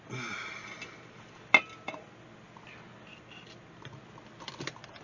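Handling noise and scattered metal clinks and knocks. There is a short scraping noise near the start, and the loudest sound is a sharp, ringing metallic clink about one and a half seconds in.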